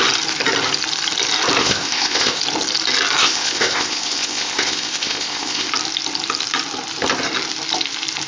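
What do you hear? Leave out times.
Chopped ginger and green garlic sizzling steadily in hot oil in a kadhai.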